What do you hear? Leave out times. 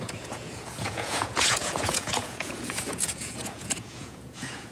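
Scattered light rustles, taps and clicks of hands handling a paper note and objects at close range.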